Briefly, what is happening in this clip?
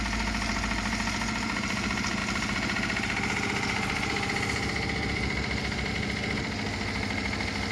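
2010 Selva Goldfish 4 hp four-stroke outboard, a Yamaha F4 clone with a single-cylinder engine, idling steadily just after starting.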